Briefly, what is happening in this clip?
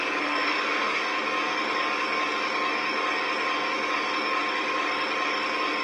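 Model diesel locomotive's RailSounds 4.0 sound board playing a simulated diesel engine running steadily through the locomotive's small speaker.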